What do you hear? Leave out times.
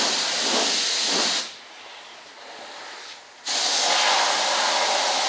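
Compressed-air paint spray gun hissing steadily while spraying dark green camouflage paint.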